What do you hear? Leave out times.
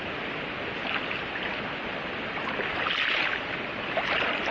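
Steady rush of flowing water.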